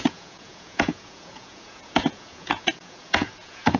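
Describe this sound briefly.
Computer keyboard being typed on: about a dozen sharp key clicks at irregular intervals, several in quick pairs.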